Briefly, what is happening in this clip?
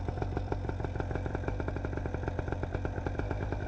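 Paramotor engine and propeller running steadily, a fast even pulsing drone, just after starting.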